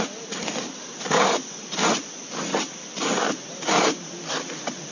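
Sandy soil being dug out by hand with a flat object: a run of about eight short, gritty scraping strokes, roughly one every half second to second.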